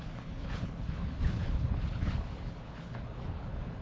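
Wind buffeting a handheld phone's microphone outdoors, a fluctuating low rumble, with faint footsteps about one every second underneath as the person filming walks.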